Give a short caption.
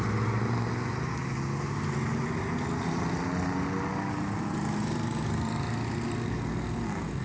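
Pickup trucks launching down a drag strip, their engines revving hard with the pitch climbing and dropping back at each gear shift as they pull away.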